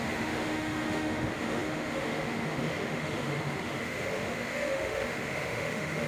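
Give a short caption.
Roll forming machine running as steel strip is drawn through its roller stands.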